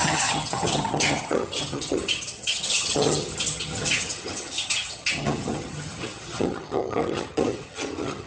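Water from a tap splashing while a clear plastic storage container is rinsed and rubbed by hand in a sink, with irregular knocks and scrapes of the plastic.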